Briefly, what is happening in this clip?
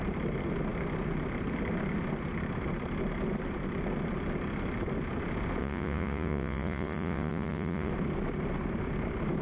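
A motorbike riding along a city highway: steady engine hum under loud, unbroken wind and road noise on the microphone.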